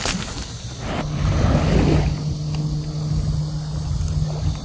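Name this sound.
footsteps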